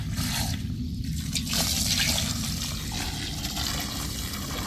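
Water from a hose pouring and splashing into a steel basin of soaked, clay-dyed cloth, the rush of water growing louder about two seconds in and running on steadily.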